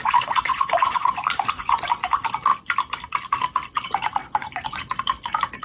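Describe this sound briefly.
Rubbing alcohol poured in a stream from a plastic bottle into a glass measuring cup, splashing and gurgling steadily as the cup fills.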